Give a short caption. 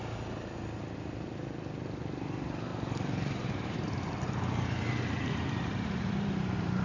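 Honda GX160 163cc single-cylinder four-stroke engine running steadily as a long-tail outboard, driving a bamboo raft.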